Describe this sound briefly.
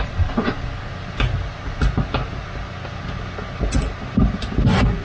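Irregular taps, knocks and rubbing of a hand pressing a peel-and-stick stainless steel mosaic tile sheet onto the wall.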